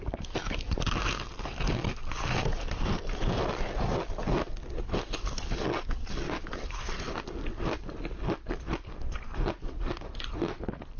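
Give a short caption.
A person biting and chewing mouthfuls of frozen crushed ice close to a clip-on microphone: a dense, continuous run of crisp crunches and cracks.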